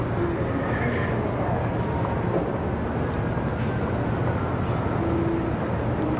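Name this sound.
ambient noise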